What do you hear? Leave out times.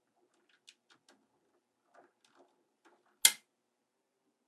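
Small magnetic balls clicking and snapping together as strips of them are handled and pressed into place, in sharp separate clicks.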